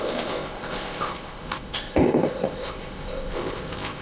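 Light rustling and rattling handling noises with a few sharp clicks, and a short voice sound a little after halfway through.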